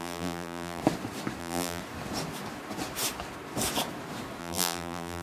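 Two Yorkshire terriers scuffling and burrowing in blankets during a post-bath frenzy. The bedding rustles throughout, and several short, sharp snorts break through.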